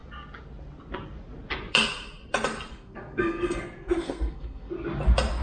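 Cutlery clinking against dishes during a meal: several sharp, separate clinks, the loudest about one and a half seconds in and again near the end.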